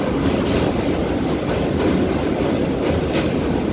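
Train running across a steel truss railway bridge: a loud, steady rumble of wheels on rails, with a sharp click now and then as wheels pass rail joints.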